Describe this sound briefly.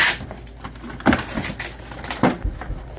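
Unpacking noises.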